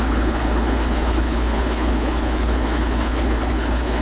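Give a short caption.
A steady low mechanical hum over a faint hiss, with a few faint high ticks.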